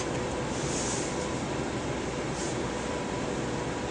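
Electric fan running steadily: an even whirring hiss with a faint steady hum.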